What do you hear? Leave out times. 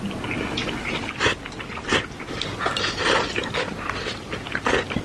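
A person eating hot creamy jjamppong noodles: slurping them in and chewing, with many short clicks and smacks.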